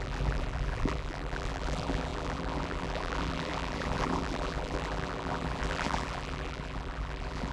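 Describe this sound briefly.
Sea water washing and splashing against the rocks at the water's edge, a steady rushing with a couple of faint knocks.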